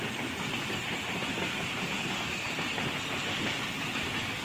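A moving passenger train heard from inside the coach: the steady rumble and rattle of its wheels running on the track.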